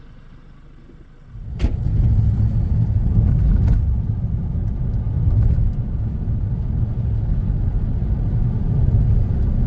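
Steady low rumble of engine and road noise inside a moving vehicle's cabin, starting abruptly about one and a half seconds in after a quieter low hum, with a couple of faint clicks.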